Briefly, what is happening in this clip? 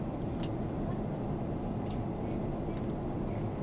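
Steady engine and airflow drone heard inside the cabin of an Airbus A340-300, even in level throughout, with faint light ticks now and then.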